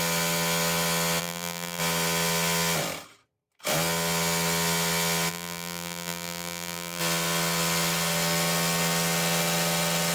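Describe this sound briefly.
Hammer drill in hammer mode running at full speed against the agitator bolt of a Maytag Bravos MCT washer, hammering to break the stuck agitator free: a steady motor whine with a dense rattle.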